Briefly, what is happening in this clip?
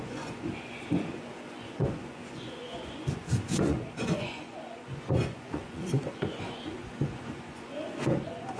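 Large kitchen knife slicing through raw peeled sweet potato, the blade knocking on the cutting board at irregular intervals, about a dozen sharp knocks, some in quick pairs.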